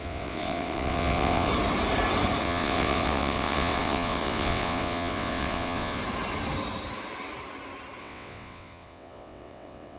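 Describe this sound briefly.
Queensland Rail electric passenger train running past: rumbling wheel-on-rail noise with a steady electric motor whine.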